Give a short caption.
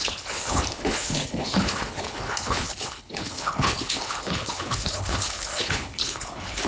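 People eating khichuri with fried sides: faint chewing and mouth sounds with scattered short, crisp crunches of bites.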